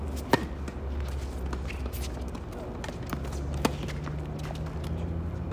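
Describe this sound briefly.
Tennis ball being struck and bouncing on a hard court.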